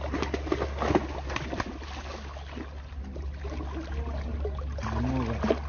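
Large fish trapped in a net thrashing at the surface of shallow pond water, a rapid jumble of splashes that is busiest in the first two seconds and then thins out.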